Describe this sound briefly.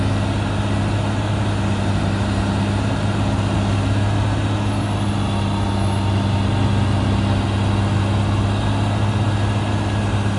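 Caterpillar motor grader's diesel engine running steadily under load as it moves slowly with its blade down, grading a dirt road. A steady low drone with a thin high whine that wavers slightly above it.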